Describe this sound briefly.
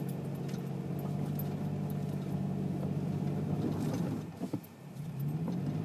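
Toyota FJ Cruiser's 4.0-litre V6 heard from inside the cabin as it works through deep snow.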